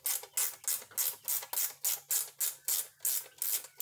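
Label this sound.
ratchet wrench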